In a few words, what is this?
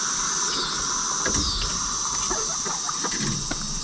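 insects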